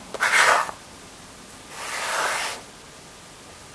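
Wooden alphabet blocks handled in a wooden block wagon: a sharp clack as a block knocks another, then two short scraping slides as blocks are pushed across the wood, the second about two seconds in.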